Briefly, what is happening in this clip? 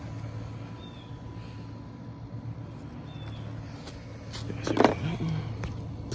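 Daikin mini-split outdoor unit running with a steady low hum, freshly started in heating mode with its pressures still rising.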